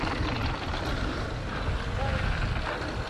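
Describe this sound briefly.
Wind rushing over an action camera's microphone with the rumble of mountain bike tyres rolling fast over loose gravel and dirt, a steady noise throughout.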